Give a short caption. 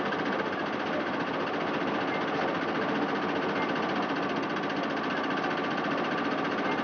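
Large vintage stationary engine with a heavy spoked flywheel running with a steady mechanical clatter.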